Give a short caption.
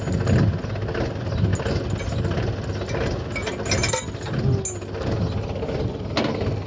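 Diesel tractor engine idling steadily.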